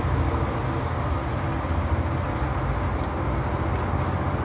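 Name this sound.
traffic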